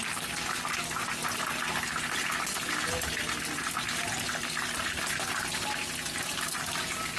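Chicken pieces frying in hot oil in a pan, sizzling with a steady dense crackle.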